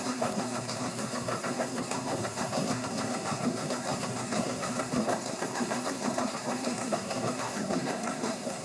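Cumulative compound DC motor running steadily with no load at about 1800 RPM: a steady hum with a fast, fine ticking.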